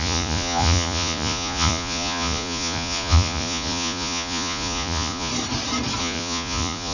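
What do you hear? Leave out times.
Wire whisk scraping quickly and continuously around a stainless steel pot, stirring a thin mixture of sugar, flour and starch so it won't form lumps.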